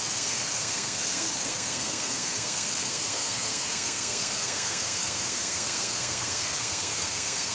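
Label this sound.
rain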